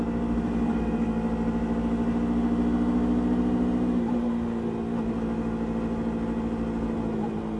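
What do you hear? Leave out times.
Engine and stock exhaust of a Yamaha YZF-R3, its 321 cc parallel-twin, heard from the rider's seat while cruising.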